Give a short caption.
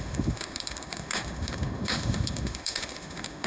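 Birch-log fire burning in a metal fire pit, crackling with frequent irregular sharp pops and snaps over a low rumble of wind on the microphone.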